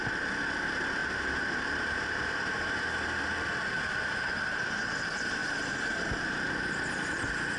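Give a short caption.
Racing go-kart running flat out on an indoor track: a steady high-pitched whine over the constant noise of the kart, with faint rises in pitch now and then.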